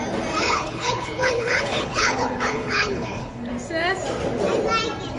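Children's high voices talking and calling out excitedly, with rising and falling pitch, over the murmur of people at other tables.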